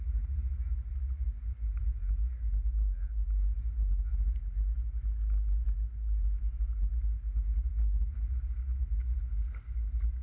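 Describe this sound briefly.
Strong wind buffeting the microphone of a small boat crossing choppy water: a heavy, unsteady low rumble that does not let up.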